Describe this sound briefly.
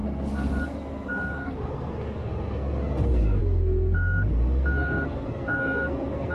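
Komatsu D31EX crawler dozer's diesel engine running as the machine backs up, its reverse alarm beeping.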